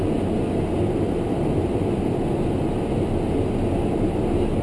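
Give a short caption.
Twin turboprop engines and propellers of a Beechcraft King Air, a loud, steady drone heard from inside the cockpit.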